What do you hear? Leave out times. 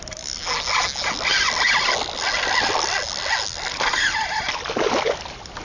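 Loud rustling and scraping of a jacket sleeve rubbing over the camera's microphone.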